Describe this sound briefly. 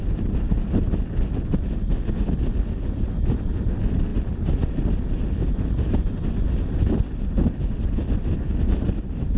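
Steady wind noise buffeting the microphone of a Yamaha XSR900 motorcycle cruising at about 100 km/h.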